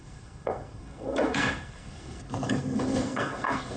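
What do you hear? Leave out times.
Hand-cranked Trix Track staircase marble lift clacking irregularly as its plastic steps push a marble upward.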